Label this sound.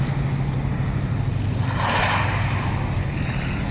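waves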